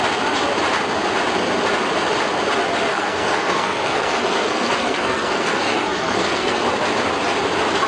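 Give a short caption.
Roller coaster train clattering steadily along its track, a continuous rattle of wheels on rails.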